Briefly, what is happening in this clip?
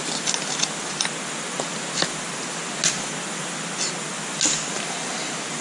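Knife cutting into a wooden stick as it is carved: a series of sharp, short clicks at irregular intervals.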